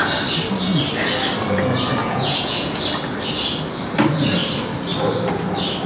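Small birds chirping over and over, faint, in quick short falling notes. A single sharp click sounds about four seconds in.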